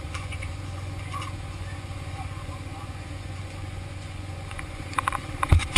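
ATV engines idling with a low, steady, pulsing rumble. Near the end a sharp knock sounds, then loud rattling and clatter as the quads get moving.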